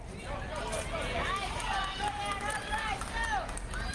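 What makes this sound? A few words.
baseball crowd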